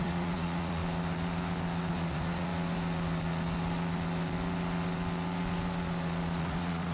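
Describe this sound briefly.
Paramotor engine and propeller running steadily in flight, a constant drone.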